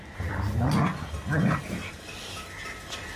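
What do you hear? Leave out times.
German Shepherd dogs play-fighting.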